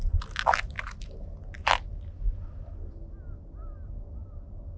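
Footsteps crunching on a dry forest trail: a handful of irregular steps in the first two seconds, then the walking stops.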